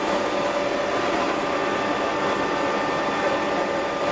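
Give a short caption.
Bokö milling machine running under power, a steady mechanical whine and hum with several steady tones.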